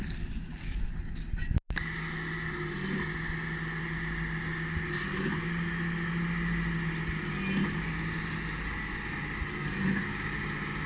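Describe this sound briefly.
New Holland 4900 large square baler and its tractor working in wheat straw.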